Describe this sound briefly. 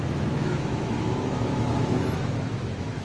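Steady outdoor traffic noise with a low engine hum and faint voices in the background.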